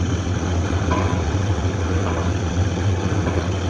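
Steady low hum of a distant diesel locomotive running in the rail yard, over even outdoor noise. Two faint short high beeps come about a second apart.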